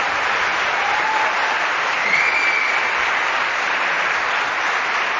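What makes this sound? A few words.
applause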